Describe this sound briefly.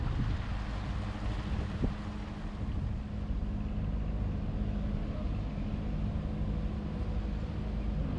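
Fishing netter's diesel engine running steadily at low speed as the boat motors past, a low drone, with wind on the microphone.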